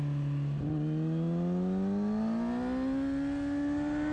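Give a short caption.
Engine of a vehicle lapping a race circuit, heard from on board. Its pitch falls and rises in long, smooth sweeps as it slows and speeds up, over a steady rush of noise.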